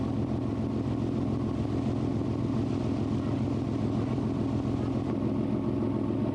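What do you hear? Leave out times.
Lake excursion boat's engine running steadily, a low even drone with a constant hum.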